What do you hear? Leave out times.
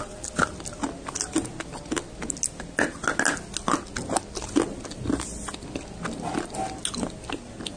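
White slate pencils being bitten off and chewed close to the microphone.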